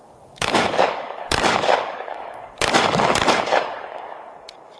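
Glock 19X 9mm pistol with a GFLEX binary trigger, which fires on both the pull and the release, firing about five shots at uneven spacing, the later ones in two quick pairs, each shot trailing off in an echo.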